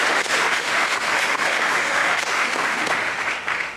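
Audience applauding: dense clapping from many hands that fades out near the end.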